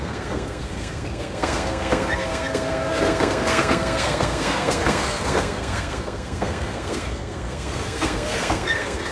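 Freight train's loaded lumber flatcars rolling past, steel wheels rumbling and clattering over the rail joints. A faint high squeal rides over it for a few seconds, starting about two seconds in.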